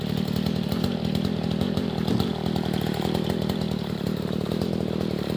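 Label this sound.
chainsaw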